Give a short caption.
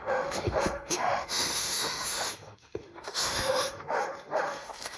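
A man slurping and chewing a mouthful of saucy instant noodles close to the microphone, with several long, wet slurps between bouts of chewing.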